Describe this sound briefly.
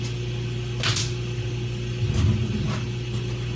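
Scattered sharp clicks and knocks of kitchen items being handled, over a steady low hum.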